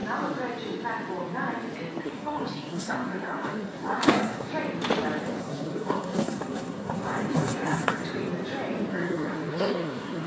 London Borough of Wandsworth, Greater London, UK - Clapham Junction Station
Waiting for the South West Train to Weymouth.
13 March 2015